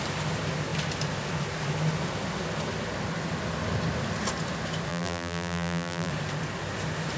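A rescue boat's engine running with a steady low drone, under wind and rough sea washing around the hull.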